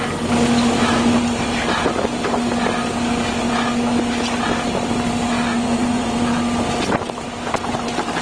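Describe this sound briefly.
Crab fishing boat's engine and deck machinery running with a steady hum over a wash of wind and water noise on deck.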